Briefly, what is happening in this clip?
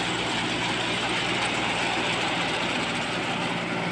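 Small engine of a homemade tracked crawler sprayer running steadily as the machine drives, with a higher hiss over it that swells and fades several times.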